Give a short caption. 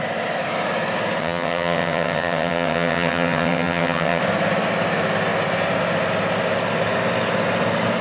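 John Deere 9470RX four-track tractor's 13.5-litre diesel engine running steadily under load as it pulls a strip-till bar through the field.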